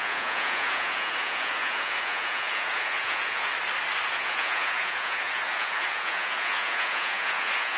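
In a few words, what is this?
audience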